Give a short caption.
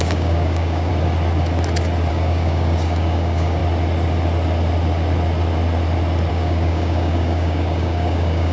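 Steady low mechanical hum at an even level, with a few faint clicks and crinkles from plastic nail-sticker sheets being handled.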